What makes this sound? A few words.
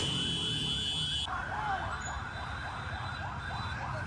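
siren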